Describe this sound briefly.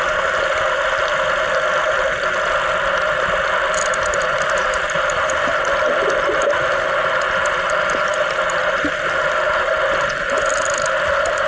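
A steady engine drone heard underwater.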